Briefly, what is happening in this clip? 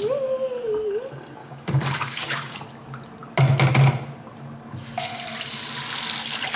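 Kitchen tap running into the sink as a mixing bowl and spoon are rinsed.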